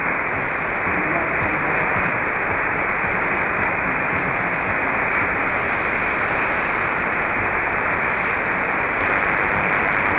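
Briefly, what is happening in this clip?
Shortwave radio static from an SDR receiver in synchronous AM mode, tuned to a weak signal on 6205 kHz: a steady hiss with nothing above about 2.5 kHz.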